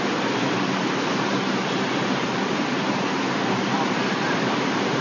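Steady, loud rumble and hiss of a New York City subway train in an underground station, heard through an open car door.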